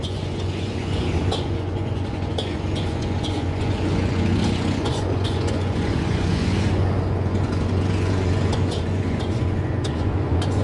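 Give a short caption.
Stir-frying in a wok: a metal spatula clanks and scrapes against the pan over sizzling, with many sharp clicks throughout and a steady low hum underneath.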